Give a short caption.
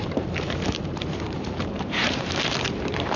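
Bags crinkling and rustling as small items are handled and wrapped, with light clicks and taps throughout.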